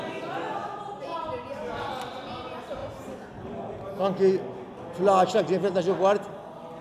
Il-Ħerba, Żejtun, Malta - Zejtun Band Club
continued, ambience in the club, where you can also hear a bird in a cage tweeting
1 April